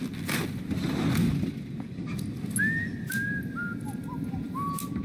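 Steady low rumble of a passenger train running. From about halfway, a short whistled tune of clipped notes steps down in pitch.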